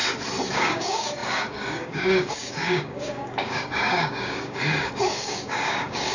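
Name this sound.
rubbing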